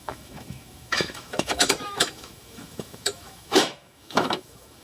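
A lawnmower's cloth grass-catcher bag and its metal frame being handled and fitted: a string of clicks, rattles and knocks with a brief squeak about two seconds in, and one sharp click, the loudest, a little before the end.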